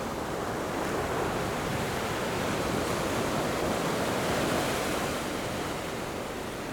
永鎮海濱公園, Jhuangwei Township - Sound of the waves
In the beach, Sound of the waves
Zoom H6 MS+ Rode NT4
Zhuangwei Township, Yilan County, Taiwan, 26 July, 15:40